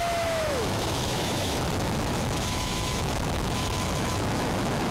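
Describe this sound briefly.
Zipline trolley's pulleys running fast along the steel cable: a loud, steady rushing whir with wind buffeting the microphone.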